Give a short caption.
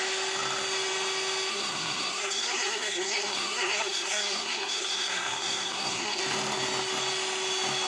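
Aceline electric hand mixer beating eggs and milk.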